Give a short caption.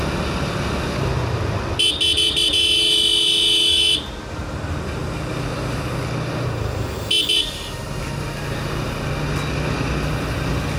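Motorcycle running along a road with a steady low engine and wind rumble.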